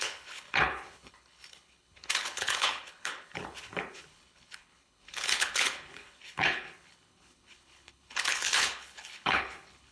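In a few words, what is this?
playing cards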